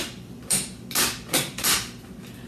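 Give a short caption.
Box cutter cutting at the packing tape on a cardboard box.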